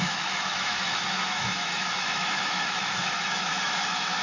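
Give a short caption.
GWR Manor-class 4-6-0 steam locomotive No. 7802 starting away under load.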